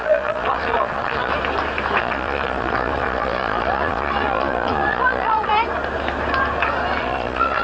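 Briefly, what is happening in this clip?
Indistinct chatter of spectators' voices in the open air, with no clear words, over a steady low hum.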